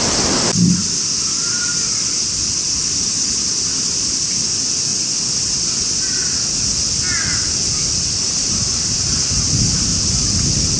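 A steady high-pitched insect drone, with a short low thump about a second in and a few faint bird calls around the middle.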